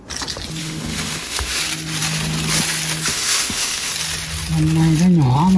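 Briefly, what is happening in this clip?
Songbird singing.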